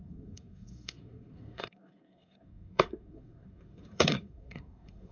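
Handling clicks and clacks of a crimping tool set's plastic assortment case and metal crimping pliers: about six separate sharp knocks, the loudest a short clatter about four seconds in.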